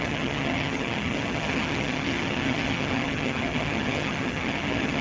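Steady rushing noise with a constant low hum, the running sound of a large car ferry at sea heard on its open deck.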